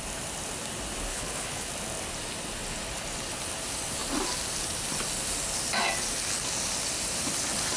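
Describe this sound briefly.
Malasada yeast dough deep-frying in a saucepan of oil at about 160 °C: a steady sizzle with a few brief, louder pops.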